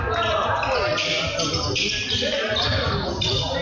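A basketball dribbled on a wooden gym floor, with repeated dull bounces, along with voices of players and spectators in the hall.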